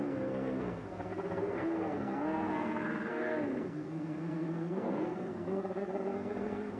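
Indy race car engine running and revving, its pitch rising and falling several times as the throttle opens and closes.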